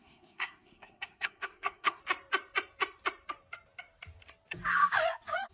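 Water splashing in quick, even strokes, about four to five a second, as a dog paddles its front paws in a small plastic tub of water. A louder burst of splashing or noise follows near the end.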